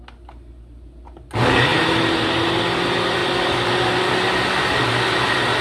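Countertop high-speed blender motor switching on about one and a half seconds in and running steadily at full speed, blending chunky ingredients with water into a smooth purée.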